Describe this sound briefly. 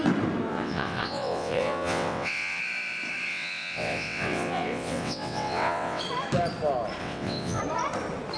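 Basketball game sound in a gymnasium: a ball dribbling on the hardwood floor, with many voices of players and spectators calling out, echoing in the large hall.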